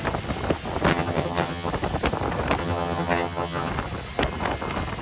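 Wind buffeting the phone's microphone on a fast-moving motorboat, gusty and uneven, over the rush of the boat's engine and churning wake.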